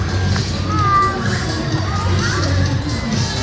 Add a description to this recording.
Koninginnekermis, Den Haag. The 'Queens fair', an annual fair that takes place around Queens day (April 30th)